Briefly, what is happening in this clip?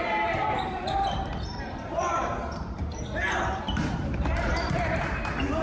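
Volleyball being bounced and struck on a hardwood gym floor.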